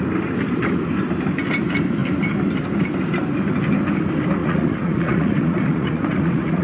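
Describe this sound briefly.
Narrow-gauge train hauled by a 1907 Fowler 0-6-2T steam tank locomotive rolling past with its open passenger carriages: a steady running noise peppered with many small clicks of wheels on rail.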